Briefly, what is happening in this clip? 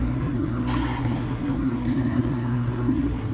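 Steady low mechanical hum, like pump or ventilation machinery.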